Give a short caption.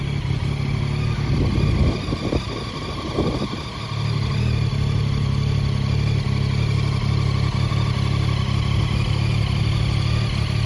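Yamaha Tracer 9 GT's 890 cc inline-three engine idling steadily.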